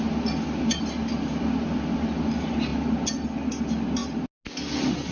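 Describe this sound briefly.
Metal spatula stirring masala in a kadai, clinking and scraping against the pan in scattered sharp clicks over a steady low background hum.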